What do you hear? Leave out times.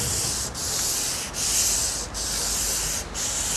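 Hand sanding of a wooden door panel with a sanding block.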